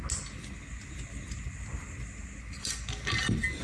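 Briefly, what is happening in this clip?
Small metal parts of a crossbow's aluminium magazine clicking and tapping as they are fitted together by hand. The clicks are scattered and sharp.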